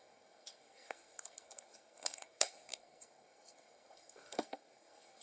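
Takeaway food packaging being handled: light crinkling and scattered clicks, with one sharp click about two seconds in and a short cluster of clicks near the end.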